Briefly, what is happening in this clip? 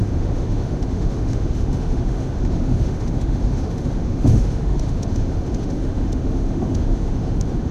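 Steady low rumble of tyre and engine noise inside a car cruising at highway speed.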